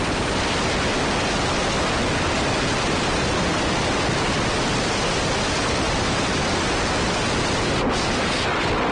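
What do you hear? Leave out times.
Supercharged 572 cubic inch V8 of a ski boat running at speed, heard onboard as a constant loud roar so heavy it overloads the microphone into a hiss, mixed with wind and spray.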